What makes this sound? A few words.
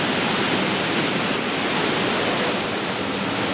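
ship wake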